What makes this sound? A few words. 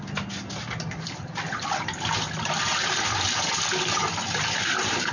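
wringing laundry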